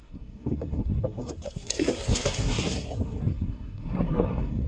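Wind buffeting the microphone with a steady low rumble, and a brief hissing rush about one and a half seconds in that lasts nearly two seconds.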